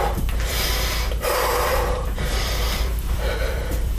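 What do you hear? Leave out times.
A woman breathing hard from exertion mid-workout.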